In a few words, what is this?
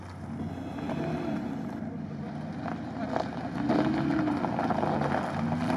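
SUV engine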